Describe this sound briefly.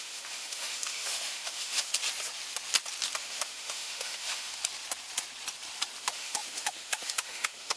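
Close-up eating sounds: cooked lobster shell cracking and being chewed.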